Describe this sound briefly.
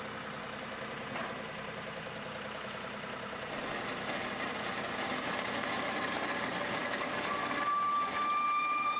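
John Deere utility tractor's diesel engine running steadily while its front loader and pallet forks move a concrete water trough.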